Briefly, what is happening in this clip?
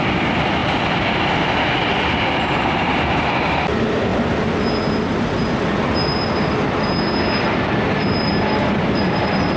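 Jet airliner engines at takeoff power, a loud steady roar.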